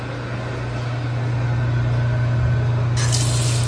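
Water running from a bathroom faucet into a sink, over a steady low hum; the splashing turns brighter and hissier near the end.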